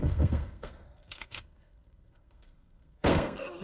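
A violent struggle: a burst of scuffling and thuds, two sharp knocks, then a loud blow about three seconds in with a short metallic ring, as a metal bucket strikes a man.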